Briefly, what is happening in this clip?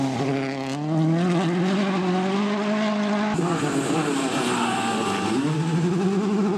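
Rally cars on a loose gravel stage, engines revving hard and falling back again and again through gear changes and braking. The pitch climbs and drops many times as one car after another passes.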